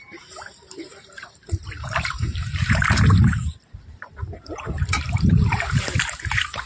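Water splashing and sloshing in two bouts, the first about two seconds in and the second around five seconds in.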